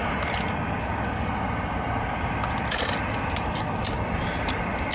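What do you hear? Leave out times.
Packed snow and ice being crunched and broken out of the ends of PVC furnace vent pipes by hand, with scattered sharp cracks and crackles.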